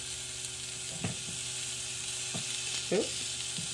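Vegetables sizzling steadily on the hot non-stick plate of a Starfrit Rock electric indoor grill set on high, with a few soft taps as zucchini slices are laid on the plate; the loudest tap comes about three seconds in.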